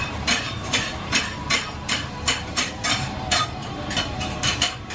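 Steady, even knocking, about three sharp knocks a second, from kitchen work behind a restaurant counter.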